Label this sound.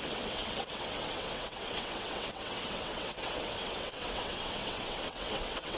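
animal chirp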